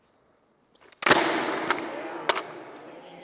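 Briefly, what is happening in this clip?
A skateboard and rider slamming onto a concrete floor in a failed handstand trick.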